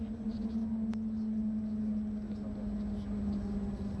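Interior of the Shanghai Transrapid maglev train decelerating: a steady electric drive hum slowly falls in pitch as the train sheds speed, over a low running rumble. A brief click sounds about a second in.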